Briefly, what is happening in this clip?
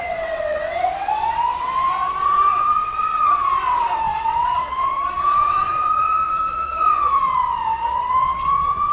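Ambulance siren sounding continuously.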